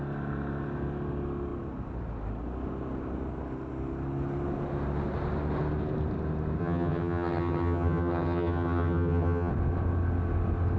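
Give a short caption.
Motorboat engine opening up.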